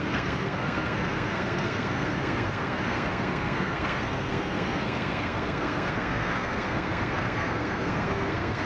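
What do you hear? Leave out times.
Loud, steady mechanical roar of cement plant machinery, with a faint hum running through it.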